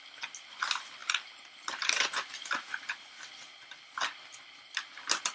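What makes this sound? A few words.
paper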